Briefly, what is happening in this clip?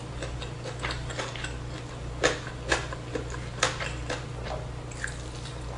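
Close-miked eating by hand: chewing and wet mouth clicks from mouthfuls of rice and duck meat, with fingers squishing rice on a wooden board. A steady low hum runs underneath.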